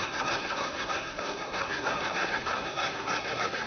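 Jeweller's piercing saw cutting a small piece held on the wooden bench pin, in quick, even up-and-down strokes, several a second.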